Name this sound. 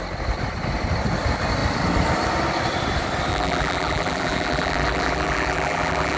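truck engine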